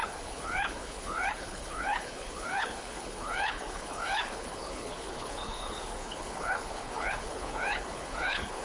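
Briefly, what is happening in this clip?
Birds calling over a steady rushing background.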